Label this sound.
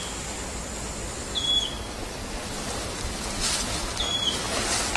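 bird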